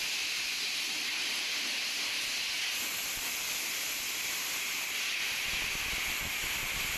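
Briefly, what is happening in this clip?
Abrasive blasting of steel girders: compressed air and grit hissing steadily from the blast nozzle.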